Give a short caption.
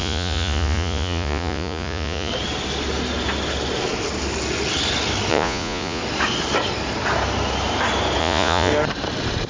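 Electric motor of a 1:10 HSP Flying Fish RC drift car whining as it speeds up and slows.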